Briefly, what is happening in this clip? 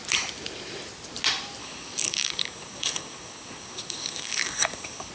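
A finger poking and pressing a shampoo-and-water slime in a small plastic tub, giving faint, scattered wet clicks and pops, about a dozen of them.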